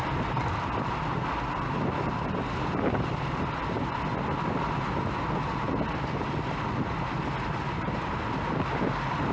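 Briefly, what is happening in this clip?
Steady car cabin noise at motorway speed: an even low rumble of tyres and engine with wind, and a faint constant whine above it.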